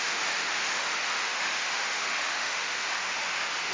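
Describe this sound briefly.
Concert audience applauding steadily.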